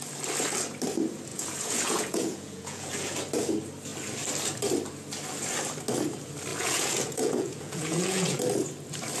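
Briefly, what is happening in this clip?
Metal bowl scooping milk from one aluminium pot and pouring it into another.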